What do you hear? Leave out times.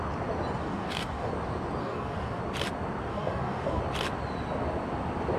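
Diesel freight locomotives running as they approach slowly, a steady low rumble.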